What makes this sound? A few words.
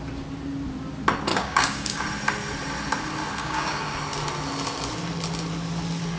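blowtorch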